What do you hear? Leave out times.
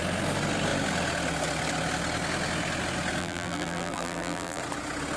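Mitsubishi Pajero's 2.8-litre engine running at low revs, steady with small rises and falls in pitch.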